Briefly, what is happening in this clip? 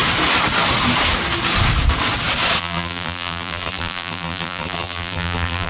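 Plastic cling wrap being pulled off the roll and wound fast and tightly around a person's legs: a continuous, rapid crinkling rustle of stretching film.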